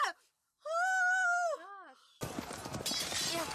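Battle scene from a film soundtrack: one long high yell that holds and then falls away, followed a moment later by a dense din of clashing and shouting that starts suddenly about two seconds in.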